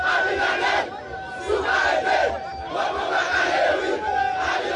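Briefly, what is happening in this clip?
Large crowd shouting and cheering, many voices at once, loud and without a break.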